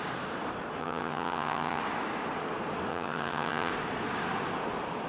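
Steady background rushing noise with no distinct events, swelling slightly twice.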